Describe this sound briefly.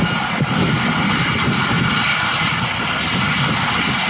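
AgustaWestland AW139 twin-turbine ambulance helicopter running on the ground with its rotors turning: a steady turbine whine over the rapid low beat of the rotor blades.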